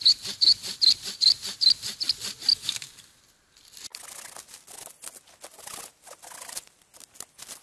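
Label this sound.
hand saw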